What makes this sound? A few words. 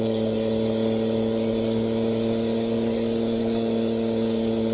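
motorcycle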